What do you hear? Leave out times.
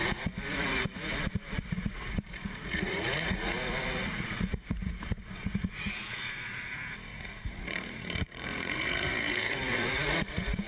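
Motocross bike engine revving hard and dropping back again and again as the rider works through corners and gears, with many short thumps and rushing noise over it.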